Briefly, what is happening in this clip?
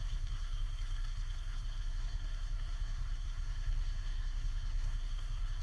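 ATV engine idling steadily with a low, even drone.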